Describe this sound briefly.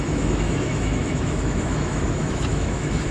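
Night ambience: insects trilling steadily at a high pitch over a low, steady hum, with a few faint clicks.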